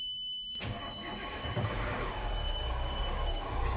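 A steady high warning buzzer at the helm sounds as the Caterpillar 350 hp inline-six inboard diesel is cranked. About a second in, the diesel catches and settles into a steady idle. The buzzer cuts off near the end, a few seconds after the engine starts.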